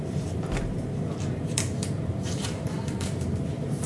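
Trading cards being handled: faint scattered ticks and slides as the cards are flipped through by hand and laid down on a mat.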